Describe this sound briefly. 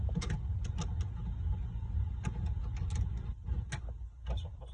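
Scattered light metallic clicks and taps of an Allen wrench and terminal hardware being worked on a car audio capacitor's terminal screws, over a steady low rumble.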